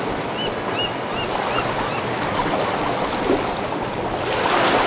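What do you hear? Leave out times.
Ocean waves washing onto a shore.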